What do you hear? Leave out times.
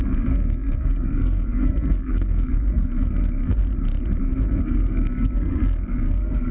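Steady wind noise buffeting the microphone of a bicycle-mounted camera while riding on a road.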